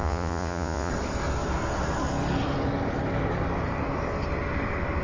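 Dark ambient drone of an intro soundtrack: a steady low rumble with faint held tones.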